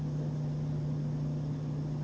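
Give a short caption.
Steady low hum of room background noise, with no other events.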